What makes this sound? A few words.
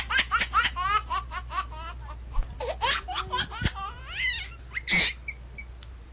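laughter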